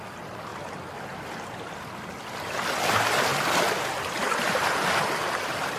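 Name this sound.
water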